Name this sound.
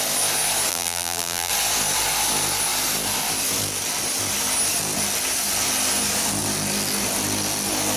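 windshield cutting tool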